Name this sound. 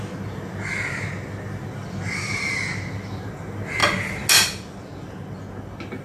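crow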